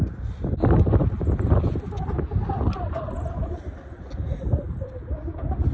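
Wind buffeting the microphone, with a few scattered taps and slaps of a jump rope and sneakers on the court. A faint wavering tone runs through the middle.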